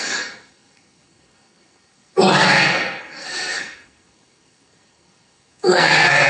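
Heavy, voiced sighing breaths of a person straining through a hard set of a dumbbell leg exercise. There are three loud exhalations about three and a half seconds apart, each fading and followed by a softer second breath.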